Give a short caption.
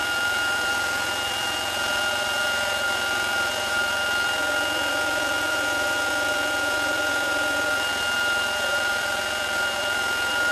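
Tuxing 300 bar mini PCP air compressor running steadily with a constant whine, pumping high-pressure air into an empty rifle air cylinder during a fill toward 180 bar.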